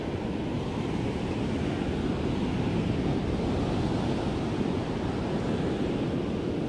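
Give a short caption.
Heavy ocean surf: strong waves breaking and foamy water washing up the beach, a steady loud rush without a break.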